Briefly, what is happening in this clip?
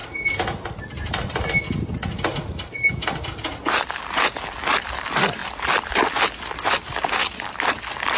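Hand-cranked cable winch of a small pontoon ferry being worked to pull the ferry across the river, with a regular clicking from the winch and occasional louder clunks.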